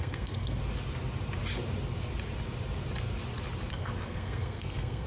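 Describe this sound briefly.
A sheet of paper being folded and creased by hand on a table.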